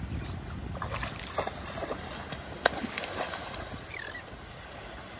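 Shallow water sloshing and splashing around a person wading with a wire dip net, with a run of small splashes in the middle and one sharp click about two and a half seconds in as the net is swung through the water.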